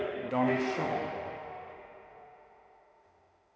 Mettray, France - Cistern
Into a huge plastic cistern, I explain slowly the place history. As I especially like cistern and objetcs like that, I often speak into, in aim to play with the reverb effect. I'm absolutely not use with the plastic object, in fact here it's an agricultural fiberglass object. This one has a special tube and metal feeling. As it's quite sharp, it's not necessarily the one I prefer.
12 August 2017, 14:00